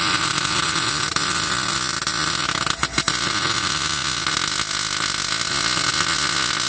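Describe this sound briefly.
Arc welding a metal gas-pedal bracket to a spacer.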